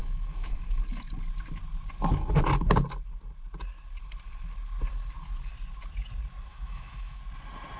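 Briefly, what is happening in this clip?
Small boat on the water: a steady low rumble.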